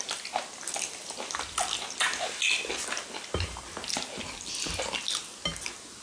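Close eating sounds: wet chewing and lip-smacking as soft egusi soup and mashed potato are eaten by hand, with scattered light clicks and a soft thump about three and a half seconds in.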